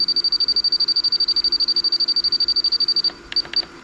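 RC transmitter keypad beeping in a rapid, even stream of short high beeps as the adjustment key is held down, stepping the channel 3 gyro-gain value from −70 toward zero. The stream stops a little over three seconds in, and a few single beeps follow from separate presses.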